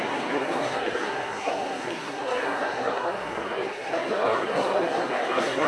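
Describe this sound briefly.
Indistinct chatter of people talking in a large, echoing indoor hall.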